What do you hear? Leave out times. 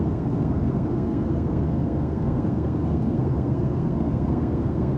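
Steady, loud cabin noise inside a Boeing 737-700 in flight: the low rush of airflow and the drone of its CFM56-7B engines, unchanging throughout.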